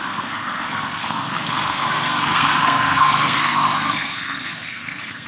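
A vehicle passing by: a broad rushing sound that swells to a peak about halfway through, then fades away.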